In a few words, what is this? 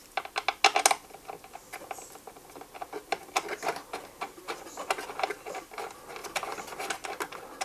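cable lock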